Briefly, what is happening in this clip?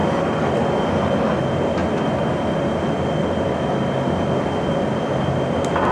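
Oxy-acetylene cutting torch with a 1½-inch-rated tip cutting through one-inch steel plate: a loud hiss of the cutting oxygen jet with an irregular sputtering, the sign of the right travel speed for a clean cut with very little slag.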